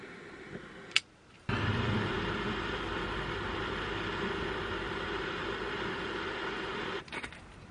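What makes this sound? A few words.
torch lighter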